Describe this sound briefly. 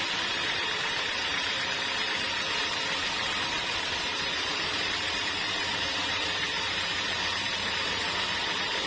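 Band sawmill blade cutting lengthwise through a jackfruit log, a steady even sawing hiss over the hum of the mill's motor.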